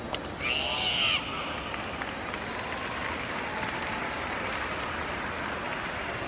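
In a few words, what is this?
kiai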